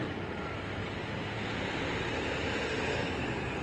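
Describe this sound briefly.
Road traffic on a busy street: dump trucks and cars driving past, with a continuous rumble of engines and tyres.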